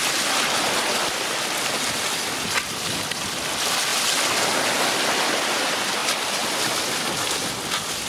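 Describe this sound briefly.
Sea water rushing and splashing along the hull of a sailing yacht moving fast under sail, with wind buffeting the microphone.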